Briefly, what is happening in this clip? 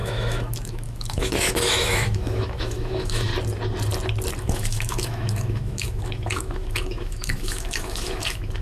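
Close-miked wet chewing and mouth smacking of a person eating mutton curry with pulao by hand, with fingers squishing rice into the gravy.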